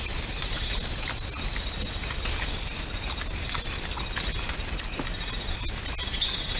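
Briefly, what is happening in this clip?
Steady chorus of night insects, a fast pulsing trill with a higher buzzing trill joining on and off.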